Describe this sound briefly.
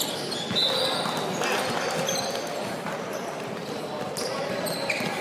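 Basketball bouncing on a hardwood court during play, with scattered sharp knocks and players' and spectators' voices calling out, echoing in a large sports hall.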